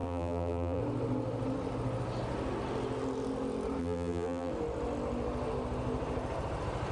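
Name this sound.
motorcycle engine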